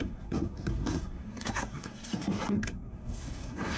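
Paperboard packaging handled by hand: a run of light knocks and taps as a cardboard insert is lifted out of its box and set down on the table, then a short sliding rustle about three seconds in.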